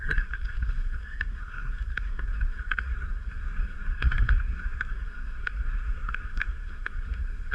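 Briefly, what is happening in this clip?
Wind buffeting the microphone of a bicycle-mounted camera over a low road rumble as the bike rolls along.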